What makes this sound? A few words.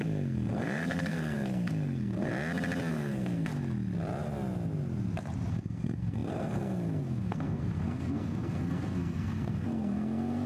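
motorcycle engine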